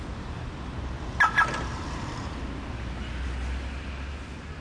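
A car's remote-lock chirp: two quick beeps about one and a half seconds in, over a steady low rumble.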